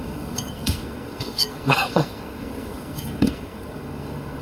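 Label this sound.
throwing knife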